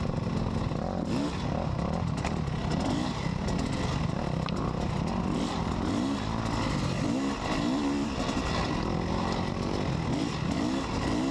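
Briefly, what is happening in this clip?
Yamaha YZ250 single-cylinder two-stroke dirt bike engine heard from on the bike, revving up and dropping back over and over as the throttle is opened and closed through the trail.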